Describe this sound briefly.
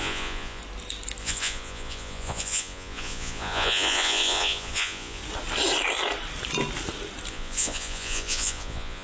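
Whole prawns being cracked and torn apart by hand, with sucking and chewing at the mouth: crackling, crunching shell noises and scattered clicks.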